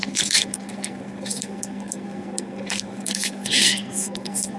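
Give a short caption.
Trading cards and plastic card holders being handled: quiet scattered crinkles, clicks and taps, with two short sliding scrapes, over a faint steady hum.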